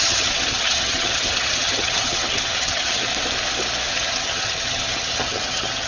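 Oxtail stew sizzling and crackling in a pan over a gas burner, a steady fine hiss that eases off near the end. A soft low bump about four and a half seconds in.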